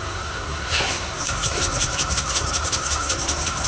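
Salt shaken from a shaker onto onions in a frying pan: a fast, even rattle of small ticks, about seven a second, starting about one and a half seconds in.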